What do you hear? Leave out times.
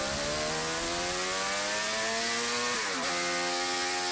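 Honda JLSP 305 replica's liquid-cooled five-cylinder four-stroke racing engine revved hard at standstill with sharp throttle blips. After an abrupt cut, the bike runs at high revs under way, its note climbing, dropping at gear changes and climbing again.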